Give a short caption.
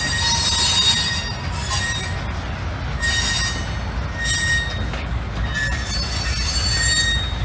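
Covered hopper cars rolling slowly over rusty track, their wheels squealing in repeated high-pitched tones that come and go, over the low rumble of a GE B36-7 diesel locomotive shoving them.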